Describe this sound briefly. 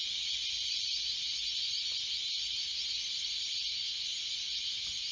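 A huge flock of white-faced whistling ducks calling in flight overhead, countless high whistles merging into one steady, shrill chorus.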